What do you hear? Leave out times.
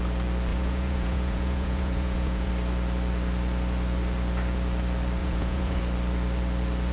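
Steady electrical mains hum: a low, constant buzz with a stack of fainter higher tones above it and a faint hiss.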